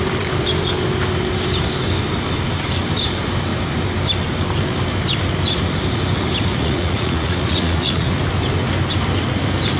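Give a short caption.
Outdoor ambience.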